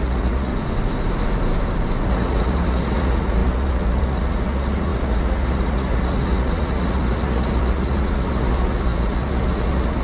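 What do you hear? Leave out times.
Steady engine and road noise of a semi-truck cruising on the highway, heard from inside the cab: an even low drone with a faint high steady tone above it.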